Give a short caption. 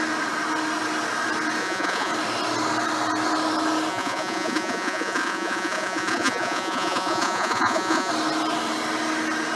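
Hoover Elite 600 upright vacuum with a 6-amp motor and nine-blade fan, running steadily on carpet as a constant motor hum and whine, with a few faint ticks along the way.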